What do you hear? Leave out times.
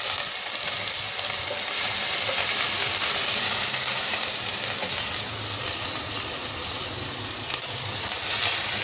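Sliced onions and garlic paste sizzling in hot oil in a nonstick pan as the onions turn light brown, a steady hiss. A plastic spatula stirs them now and then.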